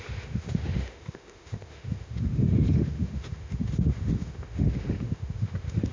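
Footsteps of a person walking in boots on a dirt footpath, an uneven run of low thumps with rustling and a low rumble close to the microphone, and a sharper knock about three and a half seconds in.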